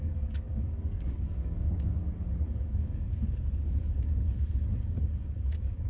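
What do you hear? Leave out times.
Car driving at a steady pace, heard from inside: a dense low rumble of road and engine noise with a faint engine hum that drifts slightly in pitch.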